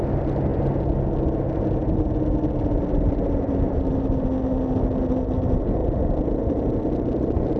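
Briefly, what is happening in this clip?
Onboard sound of a vehicle driving on a paved road: a steady engine hum under wind and road noise.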